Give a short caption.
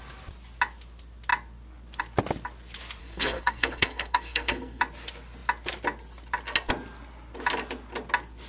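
Hand ratchet clicking as a front-suspension nut is turned.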